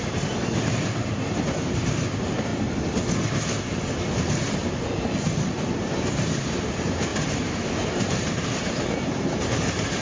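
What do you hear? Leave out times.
CN double-stack intermodal freight train passing: a loud, steady running noise of steel wheels on rail, with irregular clicks as wheels cross rail joints.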